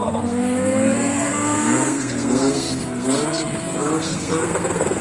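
Car engine revving up and down, its pitch rising and falling over a second or two at a time.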